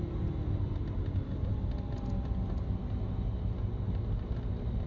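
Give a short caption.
McLaren F1's BMW V12 heard from inside the cabin, running steadily at light throttle while cruising, along with road noise.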